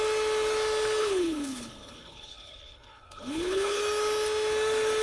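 Afbest handheld cordless vacuum cleaner's motor running with a steady whine. About a second in it is switched off and winds down. About three seconds in it is switched back on and spins up to full speed again.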